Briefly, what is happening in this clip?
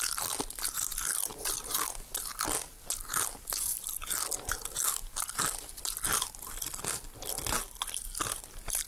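Crunching and chewing of crisp cassava chips.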